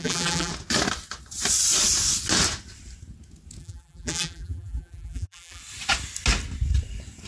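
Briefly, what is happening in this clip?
Irregular clinks, knocks and scraping of pots, utensils or tools being handled, in short separate strikes with quiet gaps between them.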